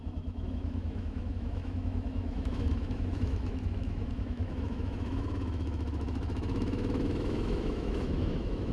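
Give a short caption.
Trail motorcycle engine running while ridden, heard from the rider's seat, a steady rapid low pulsing with some rise and fall in level.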